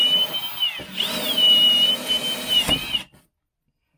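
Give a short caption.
Cordless drill turning a 1 1/8-inch hole saw to cut up through an RV ceiling. A few knocks and clicks come first.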